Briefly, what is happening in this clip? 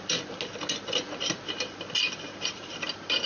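Hand ratchet clicking in quick, irregular runs of ticks as cylinder-head nuts are spun down.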